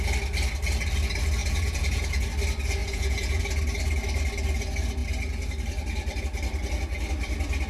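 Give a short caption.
A 350 Chevrolet V8 idling steadily, heard close under the truck by its MagnaFlow dual exhaust.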